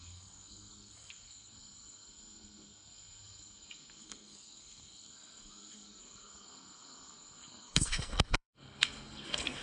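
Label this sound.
insects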